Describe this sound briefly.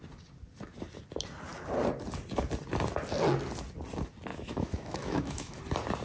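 Clear plastic bobo balloon being stretched and worked between the hands: quiet crinkling and rubbing of the plastic with many small clicks and crackles.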